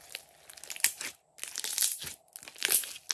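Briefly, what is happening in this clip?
Hands squeezing, pinching and stretching glossy slime mixed with small foam beads.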